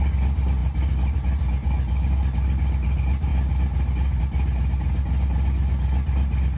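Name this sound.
car engine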